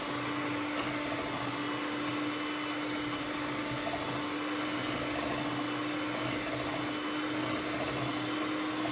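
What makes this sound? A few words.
hand mixer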